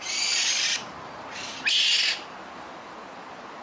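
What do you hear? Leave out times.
Baby raccoons calling with a long series of short, harsh, hissing screeches, one after another with brief pauses between.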